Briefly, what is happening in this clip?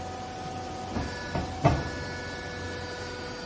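Hydraulic power unit of a vertical clothes baler running with a steady hum.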